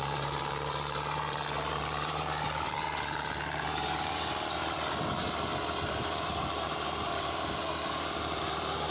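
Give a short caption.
Mahindra Arjun Novo 605 DI tractor's four-cylinder diesel engine running hard under heavy load, hauling a fully loaded trolley through deep sand.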